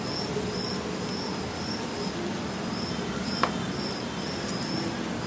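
A cricket chirping steadily in the background, a short high chirp about twice a second. A single sharp click about three and a half seconds in.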